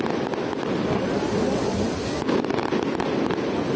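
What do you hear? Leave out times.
Fireworks going off.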